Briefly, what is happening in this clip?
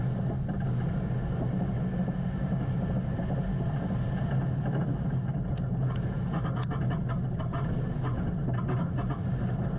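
Motor vehicle engine running steadily and loudly, with a constant low hum.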